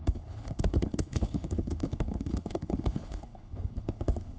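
Computer keyboard typing: an irregular run of quick keystroke clicks with short pauses between bursts.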